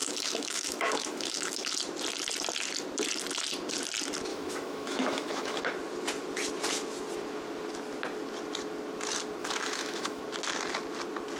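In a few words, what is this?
knife chopping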